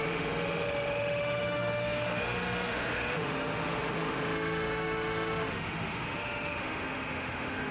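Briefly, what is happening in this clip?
Onboard sound of a Mercedes-AMG GT3's naturally aspirated V8 race engine. The engine slows for a corner.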